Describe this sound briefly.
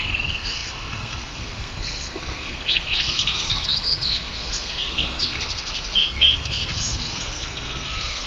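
Morning chorus of several songbirds: overlapping chirps, whistled phrases and rapid trills.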